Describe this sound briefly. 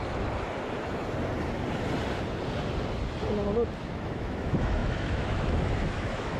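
Sea surf breaking and washing over rocks in a steady loud rush, with wind buffeting the microphone.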